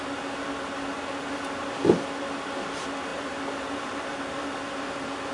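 Steady hum of workshop room tone, broken by one sharp knock about two seconds in.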